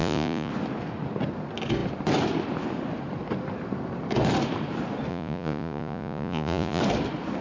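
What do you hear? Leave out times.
Aerial fireworks display.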